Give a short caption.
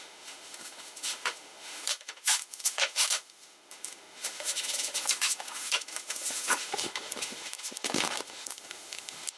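Wooden boards knocking and clattering against each other as they are pulled from a scrap pile and handled, in a series of sharp knocks.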